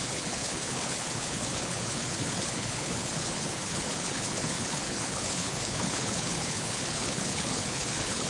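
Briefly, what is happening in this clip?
Steady rain falling, a dense even hiss with no breaks, with a low rumble of thunder underneath.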